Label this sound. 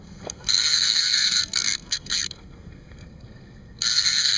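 fishing reel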